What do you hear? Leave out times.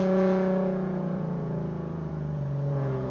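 Straight-piped Nissan 370Z's 3.7-litre V6 (no mufflers, no resonators, test pipes) heard from inside the cabin.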